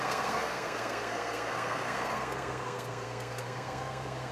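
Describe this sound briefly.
A fire department tanker truck's engine running as the truck drives slowly, heard from inside the cab.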